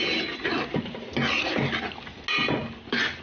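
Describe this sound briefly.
A spoon stirs and scrapes in a metal pan of sizzling tomato curry.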